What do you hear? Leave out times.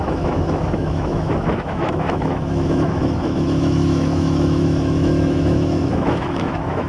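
Motorcycle engine running steadily while riding, its pitch rising and easing a little with speed, with wind buffeting the microphone.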